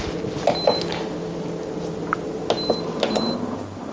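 Stainless steel bowl clinking twice as it is set onto a saucepan, then an induction hob's touch controls beeping several times, short high beeps, as the heat is switched on under it.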